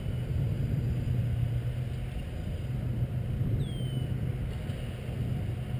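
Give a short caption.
Twin motors of a radio-controlled scale Cessna T-50 Bobcat model airplane droning steadily in flight overhead.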